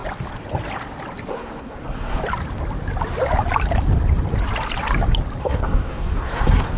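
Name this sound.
lake waves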